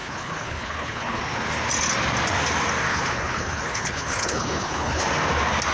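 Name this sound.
traffic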